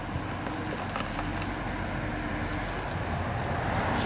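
Steady road noise from idling cars and traffic, growing a little louder near the end.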